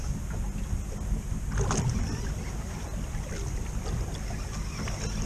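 Small fishing boat's engine idling, a low steady rumble, with one brief knock about one and a half seconds in.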